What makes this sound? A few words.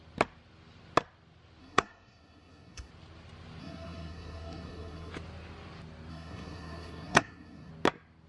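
soil tamping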